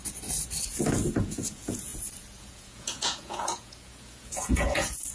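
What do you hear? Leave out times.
Pastel pencil scratching faintly across pastel paper.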